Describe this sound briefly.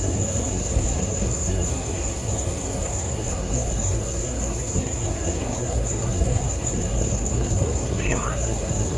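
Steady, high-pitched pulsing insect trill over a low outdoor rumble.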